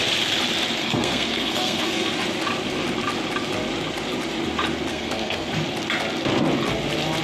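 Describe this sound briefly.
Garlic and sliced onions sizzling in hot oil in a steel wok, with a metal ladle stirring and scraping against the pan in scattered clinks.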